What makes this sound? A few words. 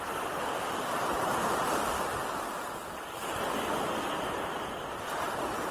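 ocean waves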